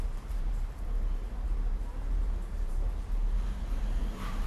stuttgart, dorotheenstraße, unter arkaden
gang unter den arkaden der alten markthalle, schritte, verkehr
soundmap d: social ambiences/ listen to the people - in & outdoor nearfield recordings